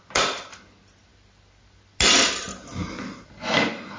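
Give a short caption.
SilverCrest hand blender parts, plastic and metal, handled and fitted together: scattered light clicks, clinks and rustles.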